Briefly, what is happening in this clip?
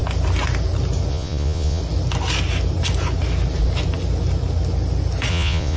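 Metal fork scraping and tapping against a plastic food container and a paper plate while scooping food, a handful of short clicks and scrapes over a steady low hum.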